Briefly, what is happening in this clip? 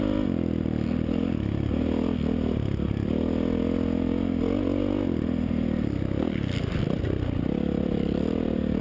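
Honda CRF450 dirt bike's single-cylinder four-stroke engine being ridden hard, revving up and falling back again and again through the gears.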